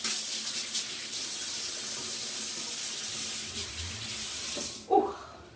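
Kitchen tap running into the sink while hands are washed under it, a steady rush of water that is turned off about four and a half seconds in.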